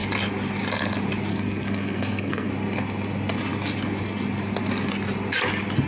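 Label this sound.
cardboard box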